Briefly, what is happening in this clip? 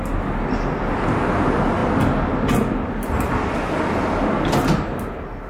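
A tyre being fitted onto an alloy wheel on a tyre-changing machine: a steel tyre lever knocks against the rim while the tyre rubs and grinds over it.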